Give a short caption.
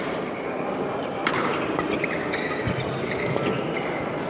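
Badminton rackets striking the shuttlecock in a fast doubles rally: a string of sharp, irregularly spaced hits.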